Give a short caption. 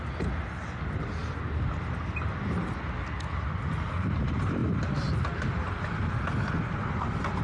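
A car engine idling steadily under a low rumble, with people talking in the background.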